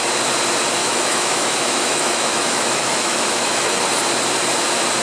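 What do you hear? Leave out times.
Steady rushing noise of fans or air handling, with a faint steady high whine over it.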